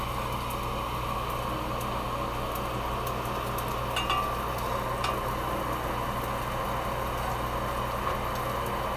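Mushrooms frying in oil in a cast-iron skillet: a steady sizzle, with a few light clicks of metal tongs against the pan about halfway through as the pieces are turned.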